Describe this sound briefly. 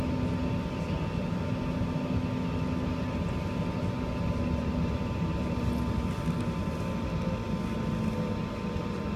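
Cabin noise of a CRJ-200 regional jet landing: the hum of its rear-mounted turbofans and rushing air on final approach.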